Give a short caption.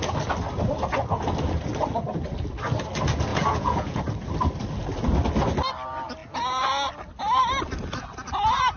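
A flock of chickens clucking and squawking as they crowd out through the coop's pop door, over steady low background noise.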